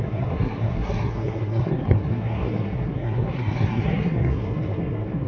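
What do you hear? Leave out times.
Steady low rumble of a van's engine and tyres on the road, heard from inside while driving, with wind on the microphone and a few soft swells of hiss from the road and passing traffic.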